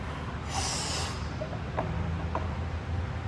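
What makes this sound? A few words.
breathing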